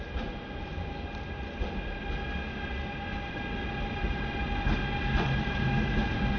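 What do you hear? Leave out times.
Class 187 TRAXX electric locomotive passing slowly with a steady electric whine, hauling empty car-transporter wagons whose wheels rumble and click over the rails and points.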